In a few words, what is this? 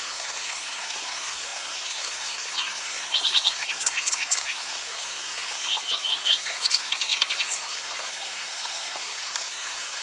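stream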